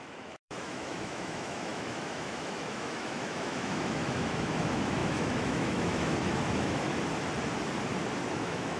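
Ocean surf on a coral reef and wind on the microphone: a steady rushing noise that cuts out briefly near the start and grows louder about four seconds in.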